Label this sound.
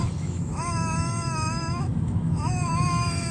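dog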